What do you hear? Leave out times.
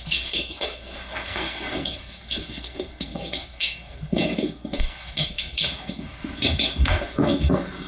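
Handling noise from assembling a George Foreman grill by hand: plastic wrap crinkling and rustling.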